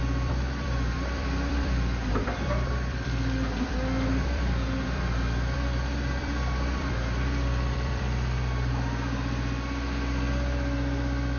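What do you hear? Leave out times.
Diesel engine of a Caterpillar 317 excavator running steadily while it works, its pitch holding with small dips and rises.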